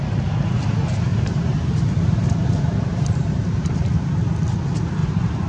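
Steady low rumbling background noise with a few faint small clicks and no animal calls.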